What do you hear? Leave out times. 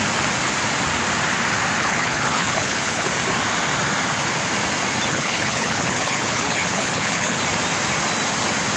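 Heavy rain and muddy floodwater rushing across flooded paddy terraces: a steady, even hiss that does not let up.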